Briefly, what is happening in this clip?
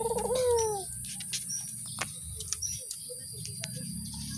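Ringneck doves (Barbary doves) cooing.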